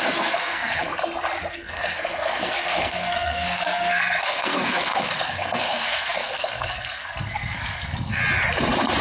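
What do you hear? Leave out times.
Water splashing and sloshing as fish thrash and leap inside a drag net being hauled through shallow pond water by wading men.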